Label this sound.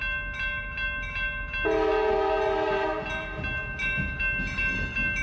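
locomotive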